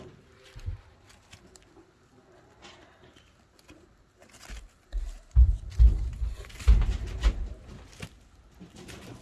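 Close handling noise from chinchillas being held and moving about: small scratches and clicks at first, then from about five seconds in a run of dull low thumps and rustles.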